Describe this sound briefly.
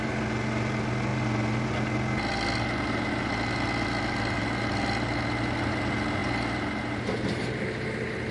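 Diesel engines of a JCB 3DX backhoe loader and Mahindra tractors running steadily.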